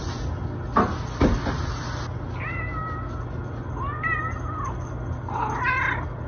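Two sharp knocks a little after half a second in, then a short-legged Munchkin cat meowing three times, the last call the loudest of the three.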